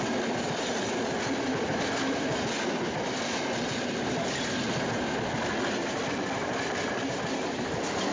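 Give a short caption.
Long freight train of open wagons rolling past close by: a steady rumble with the clatter of wheels over rail joints.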